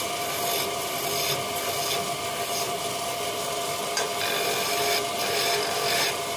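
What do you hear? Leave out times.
Hand-held chisel scraping and cutting a small wooden spindle turning on a wood lathe: a continuous rasping scrape with frequent short, irregular sharper strokes over the lathe's steady whine.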